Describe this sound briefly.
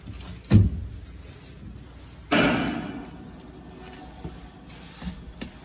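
Knocks and thumps of someone moving about a boat's cabin.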